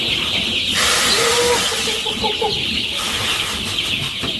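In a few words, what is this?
chick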